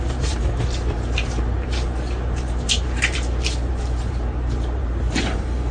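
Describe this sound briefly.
Cat toys and packaging being handled: faint rustles and a few small clicks and taps.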